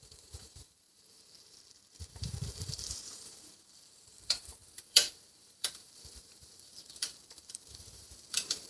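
Waffle batter sizzling faintly as it is poured and scraped onto the preheated plate of a Presto Flipside Belgian waffle maker. A handful of sharp taps of the spatula against the glass bowl come from about halfway through, the loudest a little past five seconds in.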